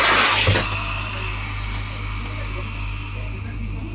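Clothes iron pushed across a folded cotton binding strip on a pressing board, a swishing noise for under a second that ends in a knock about three quarters of a second in. After that only a low steady hum remains.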